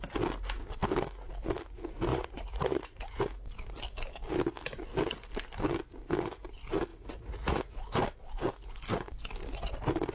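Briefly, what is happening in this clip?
Close-miked biting and chewing of frosty ice chunks: rapid, squeaky, crunchy crunches in a steady chewing rhythm, over a steady low hum.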